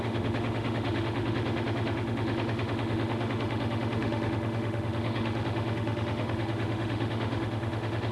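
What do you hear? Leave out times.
A steady low mechanical hum, unchanging throughout.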